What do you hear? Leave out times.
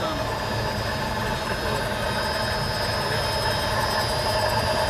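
Havesino HN650RS slitter rewinder running, slitting hot stamping foil into 1-inch strips and rewinding them.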